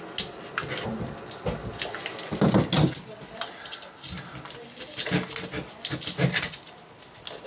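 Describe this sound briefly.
Hands handling and cutting apart a firework shell on a tabletop: scattered clicks, knocks and rustles of the paper casing and tools.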